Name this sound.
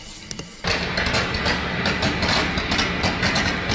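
electrical arc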